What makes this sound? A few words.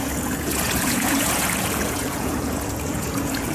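water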